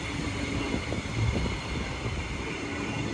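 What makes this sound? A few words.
train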